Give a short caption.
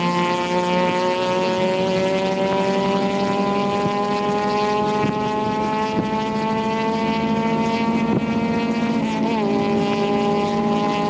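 Isuzu Stylus race car's four-cylinder engine running hard at racing speed.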